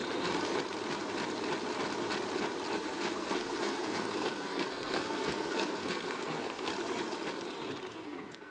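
Electric stand mixer running fast, whisking cream and cream cheese in its steel bowl until the mix turns thick. Near the end the motor winds down and the noise fades.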